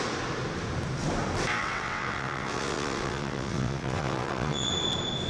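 Squash rally: the ball cracking off rackets and the court walls in several sharp knocks a second or two apart, echoing in the enclosed court. A high, steady squeak sounds for about a second near the end.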